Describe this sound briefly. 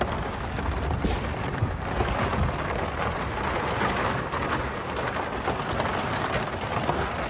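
Heavy thunderstorm rain pouring down.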